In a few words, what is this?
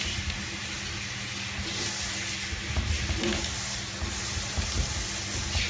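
running water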